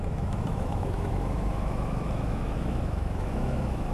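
Motorcycle engine running at low speed in slow city traffic, heard from the rider's seat as a steady low rumble.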